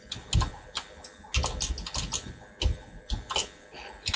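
Typing on a computer keyboard: irregular keystrokes, some in quick clusters, with short pauses between them.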